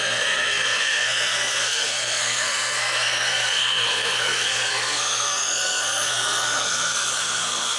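Chef's Choice EdgeSelect 120 electric sharpener grinding the thick blade of an Argentine facón: a loud, steady hiss of steel against the spinning diamond abrasive wheels over the motor's hum. It cuts off shortly before the end as the blade is pulled from the slot.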